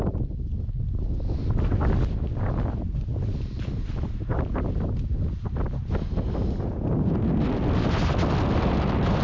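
Strong, gusting hill wind buffeting the microphone: a loud low rumble that surges and drops irregularly, turning into a steadier, fuller rush in the last couple of seconds.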